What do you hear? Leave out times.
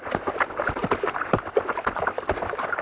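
Kayak being paddled: dense, irregular splashing and water slapping against the hull, with small knocks.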